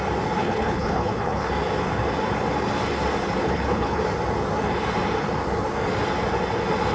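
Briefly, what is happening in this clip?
Handheld gas blowtorch flame burning with a steady hiss, heating a swaged 22 mm copper pipe joint while solder is fed in.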